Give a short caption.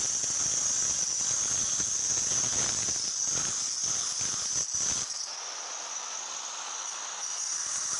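Handheld electric marble cutter running at speed and cutting a curved S shape in marble.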